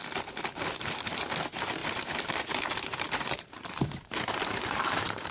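Scissors cutting open a white plastic mailing bag, with crinkling as the bag is handled and pulled apart.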